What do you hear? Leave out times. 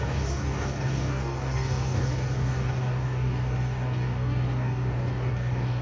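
Diesel bus engine heard from inside the cabin while driving, its note rising and falling as speed changes.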